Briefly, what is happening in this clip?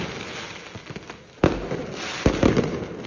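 Mortar fireworks being fired in rapid volleys: many sharp bangs and crackles in quick succession, coming again and again with only short lulls between them.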